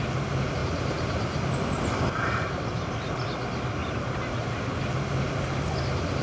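Outdoor ambience: a steady low hum under an even hiss, with a few faint, short bird chirps now and then.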